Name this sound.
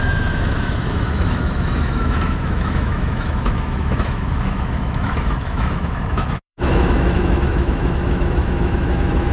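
diesel locomotive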